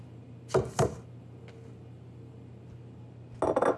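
Kitchenware handled on a wooden countertop: two short knocks about a second in, then a glass bowl set down with a brief clatter near the end.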